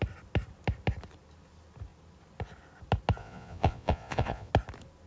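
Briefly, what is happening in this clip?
Stylus tip tapping and scratching on a tablet's glass screen while writing by hand: clusters of small sharp clicks separated by short pauses.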